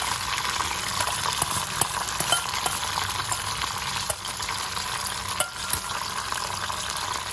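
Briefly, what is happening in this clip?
Minced garlic in hot oil sizzling gently in a wok.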